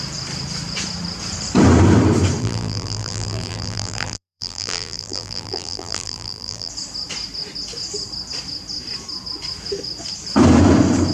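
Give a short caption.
Steady insect drone, high-pitched and rapidly pulsing.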